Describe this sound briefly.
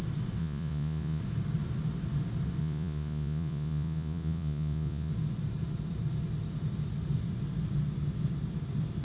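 Airliner cabin noise during takeoff and initial climb.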